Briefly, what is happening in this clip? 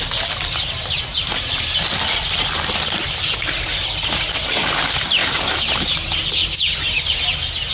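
Chickens clucking and small birds chirping.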